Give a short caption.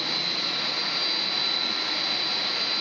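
PVC trunking extrusion line running: a steady, loud machinery noise with a constant high whine.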